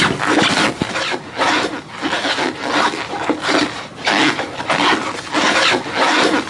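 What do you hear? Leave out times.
Orthotic inserts in a man's shoes squeaking and creaking with each step as he walks, in a run of short, irregular squeaks. The orthotics are new and not yet broken in.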